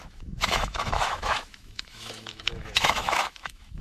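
A shovel scraping through dry, stony soil and tipping it around the foot of a wooden post. There are two rough scrapes, about a second in and about three seconds in, with a brief voice between them.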